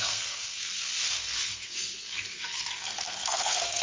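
Water poured from a bottle into a hot aluminium kadai: the hiss of water hitting the hot metal fades over the first second, leaving a quieter splashing pour. There are a few light clicks near the end.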